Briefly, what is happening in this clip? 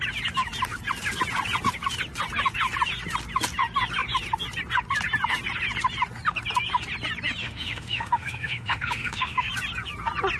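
A flock of young chickens clucking and cheeping together in a busy, continuous chatter.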